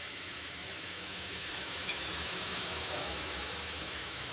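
Steady hissing spray of water and steam, building about a second in, as the hot grill pan is rinsed for cleaning.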